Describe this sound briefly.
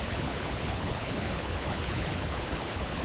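Water gushing through the open sluice of a marina lock gate and crashing into the chamber as the lock fills: a steady rush of churning white water.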